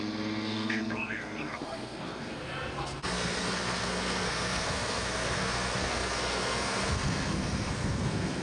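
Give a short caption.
Street ambience of vehicles running and traffic noise, a steady low rumble, with indistinct voices.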